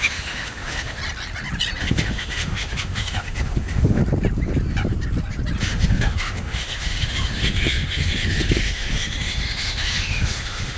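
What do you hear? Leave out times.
A large flock of gulls calling, with many harsh, overlapping squawks. Wind rumbles on the microphone underneath.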